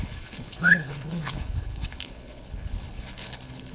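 English Cocker Spaniel puppies at play: a short rising yelp about a second in, among scattered light clicks and scuffs of paws on cobblestones.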